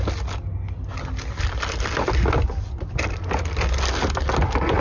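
Plastic packaging bags crinkling and rustling as small radio accessories are handled, with irregular clicks and crackles, the sharpest about halfway through, over a low rumble.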